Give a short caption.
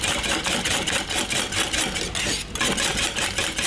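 Wire whisk beating thick peanut porridge in a stainless steel saucepan: rapid, steady clicking and scraping of the wires against the pan.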